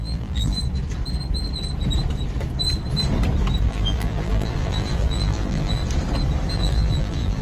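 Pickup truck moving slowly over rough pasture, heard from inside the cab: a steady low rumble with faint intermittent squeaks and light clicks.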